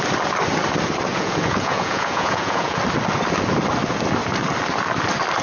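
Water of a forest creek rushing and splashing over rocks: a steady hiss full of small irregular splashes.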